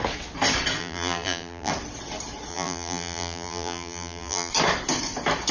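A stirring utensil clicking and tapping against a stainless steel saucepan as a hot glaze is stirred. The light clinks come irregularly, a cluster in the first two seconds and another in the last second and a half.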